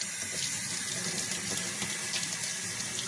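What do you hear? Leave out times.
A few faint clicks and taps of small screws and a plastic pill bottle being handled.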